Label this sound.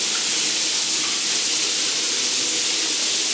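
shower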